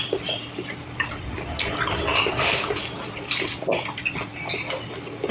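Mukbang eating sounds: chewing on saucy jjajangmyeon noodles and a metal fork stirring and clicking in a ceramic bowl, with many small wet clicks and one louder short sound about three and a half seconds in.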